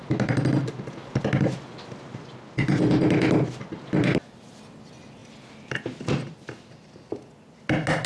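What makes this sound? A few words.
woodworking tool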